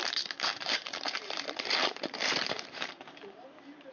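Foil trading-card pack wrapper crinkling as it is torn open and handled, a dense crackle that dies down about three seconds in.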